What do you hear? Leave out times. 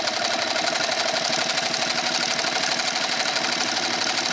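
Sewing machine stitching fabric at speed, its needle running in a rapid, even patter.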